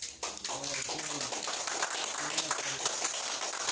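A small group applauding, the clapping breaking out about half a second in, with people's voices heard over it.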